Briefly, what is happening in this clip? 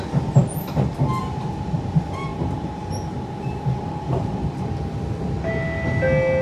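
Siemens C651 metro train running between stations, heard from inside the car: a steady rumble with scattered clicks from the wheels on the track and a steady whine.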